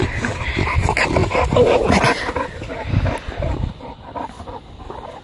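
Bullmastiffs playing close to the microphone: dog panting and short vocal sounds mixed with irregular knocks and handling rumble, loudest about one and a half seconds in and quieter over the last two seconds.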